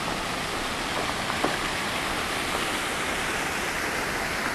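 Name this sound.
fountain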